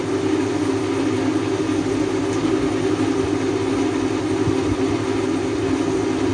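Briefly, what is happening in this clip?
A steady mechanical hum, like a room fan or motor, runs throughout.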